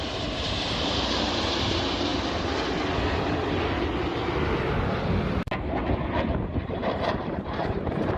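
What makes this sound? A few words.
jet aircraft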